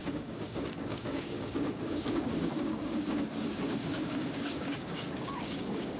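Working steam locomotive passing at close range, its cylinder cocks blowing off steam with a loud hiss over the exhaust, then wagons rolling past with wheels clacking over the rail joints near the end.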